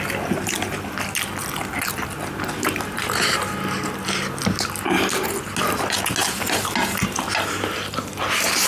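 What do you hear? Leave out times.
Close-miked slurping and chewing of instant noodles by two people eating with chopsticks: a dense run of wet smacks and short sharp clicks.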